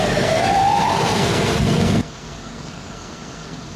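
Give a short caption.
A wailing siren sweeps up and down in pitch over loud, dense machinery noise.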